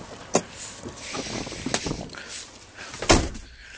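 Someone climbing the entry steps into a motorhome: a few sharp knocks and footfalls, then one loud, deep thump about three seconds in.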